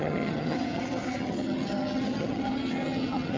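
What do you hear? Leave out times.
Several Volkswagen Beetle autocross cars racing on a dirt track, their engines overlapping in one loud, steady noise. The engine pitches keep rising and falling as the drivers accelerate and back off.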